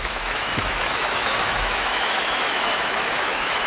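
Large concert audience applauding, swelling in at the start and then holding steady.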